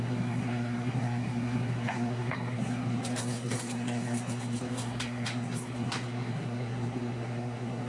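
A steady low machine hum, with light clicks and taps of a utensil against a stainless steel frying pan starting about two seconds in, and a few sharper clinks near the end.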